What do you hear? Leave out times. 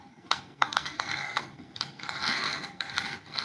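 Small electric motors of toy remote-control cars whirring in spells, their plastic wheels spinning on a concrete floor as two cars push against each other, among many sharp plastic clicks and knocks.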